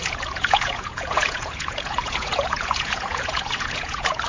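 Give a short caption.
Water splashing and churning without pause as a dense catch of fish thrashes in a drawn-in seine net: a steady mass of small, irregular splashes, with water streaming off the lifted net.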